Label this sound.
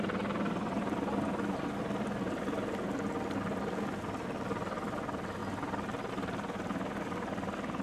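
engine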